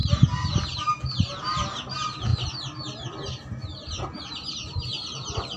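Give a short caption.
Chickens clucking over a steady run of rapid, high-pitched chirping, with occasional scrapes and knocks from a shovel digging into soil.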